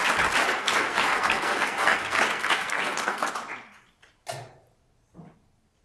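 Audience applauding, a dense patter of many hands that dies away about three and a half seconds in. Two soft knocks follow shortly after.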